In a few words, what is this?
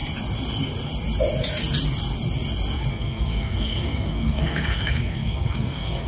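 cricket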